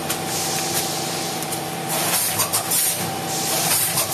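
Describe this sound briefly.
A powder packing machine running.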